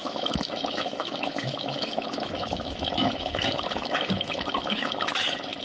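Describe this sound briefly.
Thick mutton curry simmering in an aluminium pot: a steady, soft bubbling with scattered small pops and plops as bubbles burst through the thick gravy.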